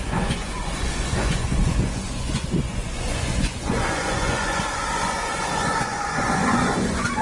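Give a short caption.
GWR 57xx-class pannier tank engine L.94 and its coaches rolling past: steam hiss and running noise with wheel knocks over the rail joints and points.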